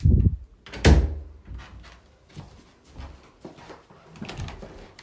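Storage cupboard door being swung shut: two thuds within the first second or so, the second the loudest, followed by softer knocks and handling noises.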